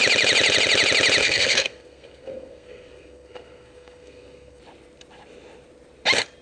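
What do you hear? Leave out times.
Electric airsoft rifle (AEG) firing up close.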